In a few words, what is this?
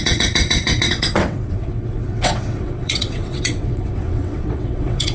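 spoon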